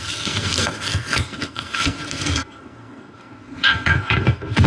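Protective plastic film being peeled off a sheet-metal radiator fan shroud, a crackling hiss dotted with small clicks. After a brief pause, a few sharp clattering knocks as a 16-inch electric radiator fan is set down onto the shroud.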